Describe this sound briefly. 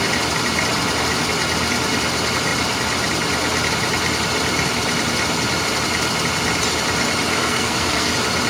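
VHS tape rewinding in a DVD/VCR combo deck.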